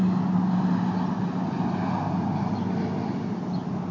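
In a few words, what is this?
vehicle engine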